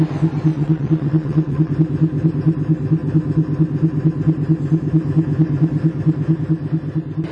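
A motor running steadily at constant pitch with a rapid, even throb several times a second, falling away near the end.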